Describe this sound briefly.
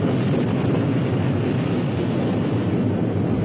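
Rocket engines firing at liftoff: a loud, steady rushing noise of exhaust.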